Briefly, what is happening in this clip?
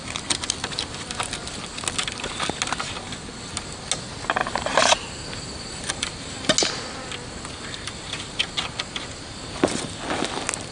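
Scattered clicks, snaps and rustles of thin split-bamboo strips being handled and tied onto a bamboo shelter frame, with a few sharp cracks.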